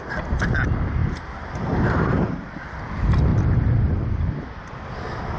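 Wind buffeting the microphone of a ride-mounted camera as a Slingshot ride capsule bounces up and down on its bungee cords, swelling and fading several times.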